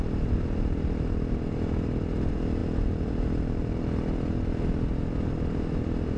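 Honda CRF250L's single-cylinder four-stroke engine running at a steady cruise, with tyre and road rumble from washboard gravel.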